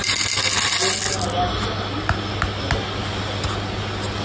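Small gold-plated connector pins poured into a glass dish: a brief jingling rattle of metal pieces on glass lasting about a second, followed by three light clicks spaced about a third of a second apart.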